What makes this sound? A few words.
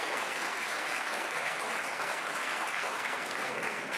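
audience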